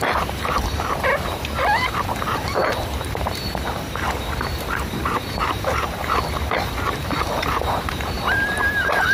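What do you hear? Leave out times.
Mother dog licking a newborn puppy still in its birth sac: quiet, wet licking and smacking clicks, a few louder ones.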